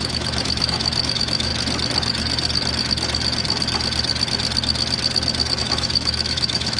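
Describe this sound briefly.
Milling machine running a fly cutter across the aluminium deck of a Kawasaki X2 650 jet ski cylinder, surfacing (decking) the gasket face. The sound is steady: motor and spindle hum with a steady high whine, unchanged throughout.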